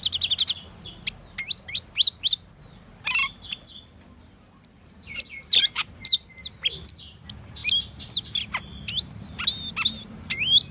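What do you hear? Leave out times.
Asian glossy starling singing: a busy, unbroken run of short, sharp chirps, squeaks and high whistles, with a few quick trills.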